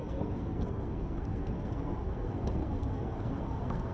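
Steady low rumble of open-air background noise, with a few faint taps.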